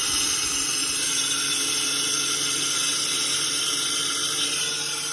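Miller 2500 electric grain mill switching on abruptly by its timer knob and running at high speed, its blades grinding a load of rye grain into flour: a steady, high-pitched whirring noise.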